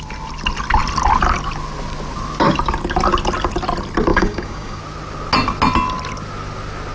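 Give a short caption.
Glass bottles and cups clinking against each other and drink being poured, with three sharp clinks, the last one ringing briefly. A steady low hum runs underneath.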